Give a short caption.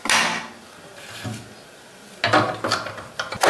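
Handling clicks from a Janome Green 19 sewing machine as the bobbin case is seated in the front-loading hook race and the plastic front cover is shut.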